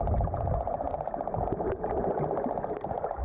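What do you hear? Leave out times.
Muffled underwater sound: a steady droning hum with irregular low rumbles of moving water.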